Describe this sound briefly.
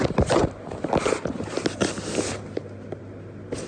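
Cat moving about inside a cardboard box.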